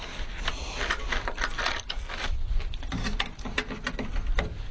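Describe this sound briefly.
A hand tool's blade prying and scraping at the rusted steel sill of a Ford Transit MK7 van. Rotten metal breaks away in irregular clicks, scrapes and crunches.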